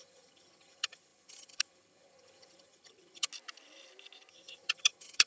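Scattered light clicks and taps as a glue bottle and a small plywood block are handled on a plywood workbench while glue is applied to the block, about half a dozen separate clicks over a faint hiss.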